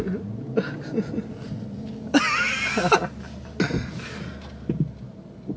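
People laughing and snickering quietly, short broken voice sounds with a louder breathy laugh or cough near the middle.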